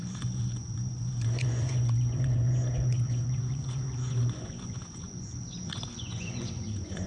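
A steady, high-pitched insect drone, with a low hum through the first half. A couple of sharp clicks come as metal fishing pliers work a hook out of a small sunfish's mouth.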